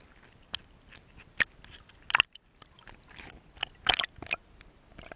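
Irregular sharp splashes and crackles of water close to a submerged camera, about nine in all, the loudest about two and four seconds in, over a faint underwater hiss.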